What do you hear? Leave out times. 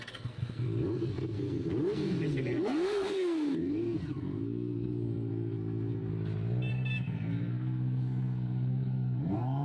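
Benelli TNT 600i's inline-four engine revving hard. Its pitch climbs and drops several times.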